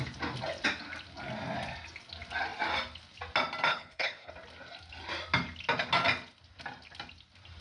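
Dishes, pots and metal utensils clattering and clinking in irregular knocks, with some water noise.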